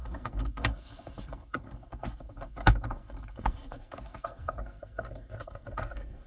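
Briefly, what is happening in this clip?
A plastic access cover being fitted over a rear-view mirror mount by hand.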